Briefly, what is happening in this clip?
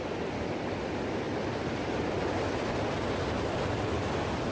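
Ocean surf.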